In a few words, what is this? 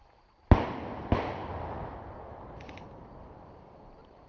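explosion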